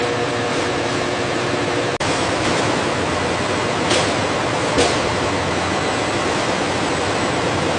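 Steady hiss of factory background noise with a faint hum, broken by a momentary dropout about two seconds in, with two faint ticks a little later.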